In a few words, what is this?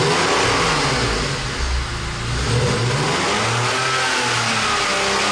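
car engine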